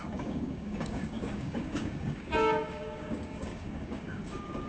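Passenger train running, heard from the coach doorway: a steady rumble with the wheels clicking over rail joints. A train horn sounds once, for under a second, about two and a half seconds in.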